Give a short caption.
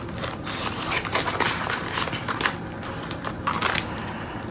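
Soft crinkling and rustling of clear plastic zipper envelopes and paper bills in a ring binder as cash is tucked away and the pages are turned, with scattered light clicks.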